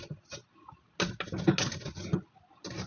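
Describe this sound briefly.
A spoon scraping and tapping in a plastic tray as sticky rice cake is spread and pressed into it.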